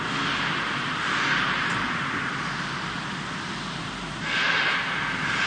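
Industrial microwave wood drying machine running: a steady whirring hiss over a faint low hum, swelling louder briefly about a second in and again near the end.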